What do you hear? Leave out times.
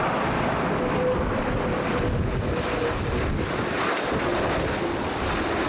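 Airbus A330 jet engines passing low over the runway.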